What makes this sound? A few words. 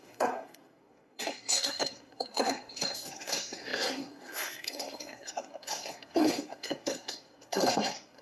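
garage door opener parts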